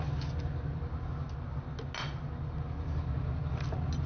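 Kitchen exhaust fan running steadily to clear smoke from searing, with a few clinks and knocks of a plate and a baking sheet being set down on the counter. The loudest, ringing clink comes about two seconds in.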